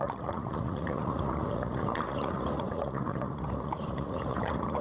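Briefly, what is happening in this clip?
Wind rushing over a bike-mounted GoPro's microphone while riding a Citibike, with a steady run of small clicks and rattles from the bike over the road.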